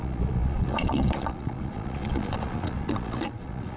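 Hard plastic clicks and scrapes of a halogen headlight bulb and its plastic socket being turned and seated in the headlight housing: a cluster of clicks about a second in and a single sharp click near the end, over a low background rumble.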